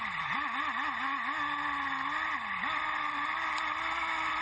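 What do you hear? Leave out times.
Thunder Tiger EB4S3 nitro buggy's OS V-Spec 3.5 cc two-stroke glow engine screaming at high revs, heard close up from on board. The pitch drops and climbs again over and over as the throttle is worked.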